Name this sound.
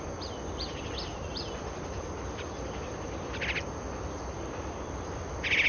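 bird calls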